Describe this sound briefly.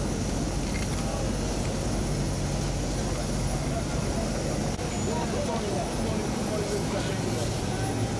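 Airport apron ambience: indistinct chatter from a crowd over steady engine noise.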